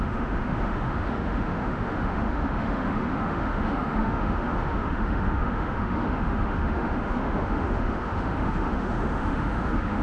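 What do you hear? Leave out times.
Steady road traffic noise from a busy multi-lane city avenue, a continuous even rush of passing cars.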